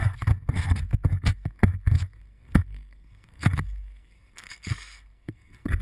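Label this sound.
wind and skis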